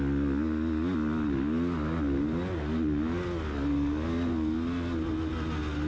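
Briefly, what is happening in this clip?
KTM motocross bike's engine revving up and down with the throttle as it is ridden around a dirt track, heard from on board the bike.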